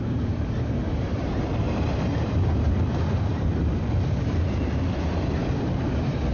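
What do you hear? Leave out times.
Double-stack intermodal container train passing at track side, its steel wheels rolling loud and steady over the rails as the well cars go by.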